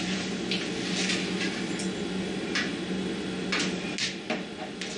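Light clicks and taps of a thin audio cable and its plugs being handled and pushed into the back of stereo components, scattered and irregular, the loudest about four seconds in, over a steady low hum.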